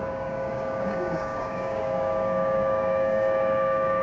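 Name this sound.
siren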